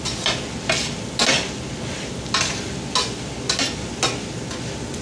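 A utensil stirring fried rice in a stainless-steel pan, clicking and scraping against the pan about eight times, over a faint sizzle from the rice frying on low heat.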